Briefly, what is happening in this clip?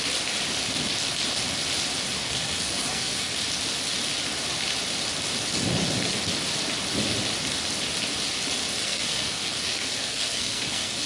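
Steady heavy rain hissing down.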